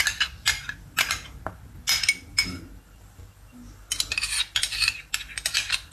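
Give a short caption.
Light clicks and scrapes of a spoon and small glass dishes against a ceramic bowl as sauce ingredients are scraped in.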